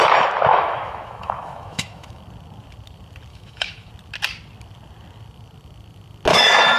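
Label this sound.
pistol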